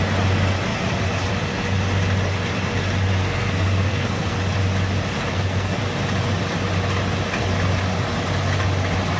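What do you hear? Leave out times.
Diesel engine of a tracked rice combine harvester running steadily under load while it cuts and threshes rice, with a constant low hum.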